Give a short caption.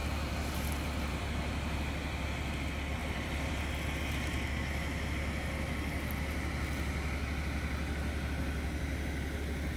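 Steady low rumble of tugboat diesel engines at work, with faint steady tones above it.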